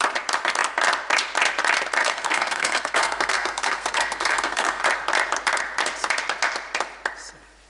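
A small group of people applauding by hand, steady dense clapping that thins out and stops near the end.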